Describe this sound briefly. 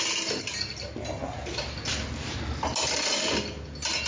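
Steel chain of a manual chain hoist clinking and rattling in irregular bursts as the hand chain is pulled.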